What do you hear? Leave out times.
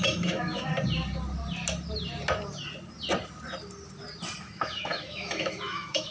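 Small birds chirping over and over, with scattered sharp clicks and taps.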